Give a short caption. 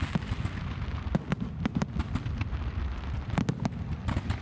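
Aerial firework shells going off in rapid succession: a dense run of sharp bangs over a continuous crackling hiss from the bursting stars.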